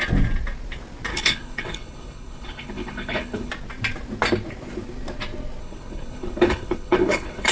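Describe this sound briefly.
Irregular light clicks and clinks of household items being handled and set down.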